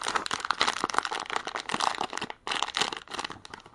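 Foil blind-box pouch crinkling as fingers work it open, a dense run of crackles with a short pause a little past the halfway point.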